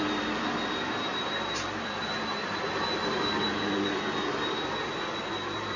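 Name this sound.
vacuum cleaner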